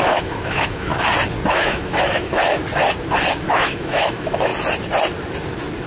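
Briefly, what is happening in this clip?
Hair rustling as fingers rake repeatedly through long hair to work in dry shampoo.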